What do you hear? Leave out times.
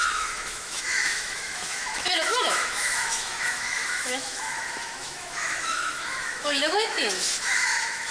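Crows cawing repeatedly.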